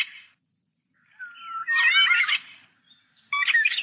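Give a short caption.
Black-naped oriole singing a string of short phrases, about six of them with brief pauses between, each a quick run of whistled glides mixed with rougher, harsher notes.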